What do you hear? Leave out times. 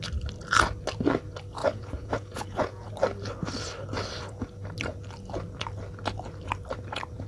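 Close-miked eating of Maggi instant noodles and raw green chillies: many sharp, crisp crunches from bites of the chilli, mixed with chewing of the noodles.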